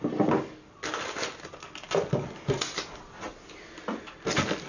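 Clear plastic bag crinkling and rustling as it is handled, in irregular bursts.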